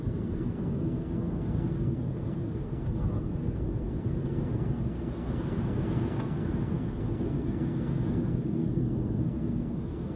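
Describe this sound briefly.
Steady engine and tyre drone of a car driving on a snowy road, heard from inside the cabin.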